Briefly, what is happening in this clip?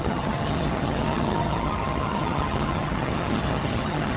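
A long train of enclosed car-carrier wagons rolls past with a steady rumble.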